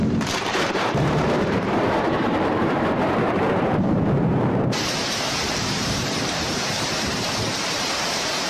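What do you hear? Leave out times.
Loud thunder rumbling with rain.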